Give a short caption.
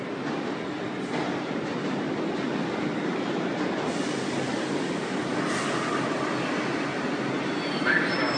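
MBTA Red Line subway train of older aluminium-bodied 1600-series cars pulling out of an underground station, its running noise growing steadily louder as it picks up speed.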